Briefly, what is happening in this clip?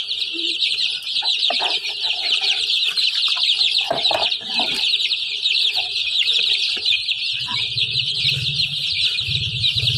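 A brood of young chicks peeping nonstop, many shrill overlapping peeps at once, with a few short knocks here and there.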